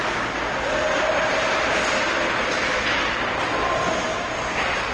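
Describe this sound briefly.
Ice hockey play in an echoing indoor rink: a steady wash of skates on the ice, a few sharp knocks of sticks or puck, and distant shouting voices.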